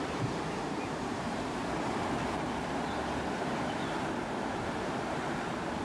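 Fast white water rushing down a narrow concrete-walled mill stream, a steady, unbroken rush.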